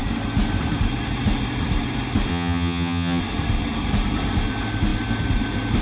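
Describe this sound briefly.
Vacuum cleaner motor running steadily, drawing engine oil up a PTFE tube from the dipstick hole into a sealed poly tank.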